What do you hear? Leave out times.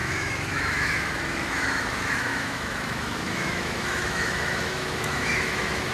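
Crows cawing over and over, with a small car's engine running underneath as a Kia hatchback drives up and stops.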